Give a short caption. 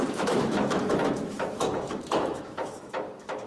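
Steel inner rocker panel of a 1961 VW Bus being shifted and knocked into place against the floor supports: a run of thumps and metal knocks, easing off briefly.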